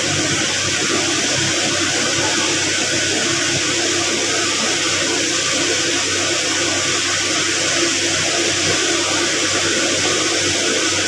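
Steady rushing noise at an even level, with a faint low hum under it.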